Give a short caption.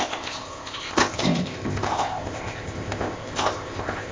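Scrap metal parts clattering and clanking as they are tossed onto heaps and into a barrow: many irregular metal knocks and clinks.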